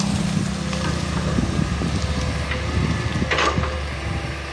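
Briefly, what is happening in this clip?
Hitachi crawler excavator's diesel engine running steadily, its note rising and falling as the machine works.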